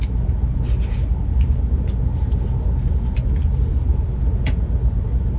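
Light clicks and taps of trading cards and plastic card holders being handled by gloved hands: a few scattered strokes, the sharpest near four and a half seconds in. A steady low hum runs underneath.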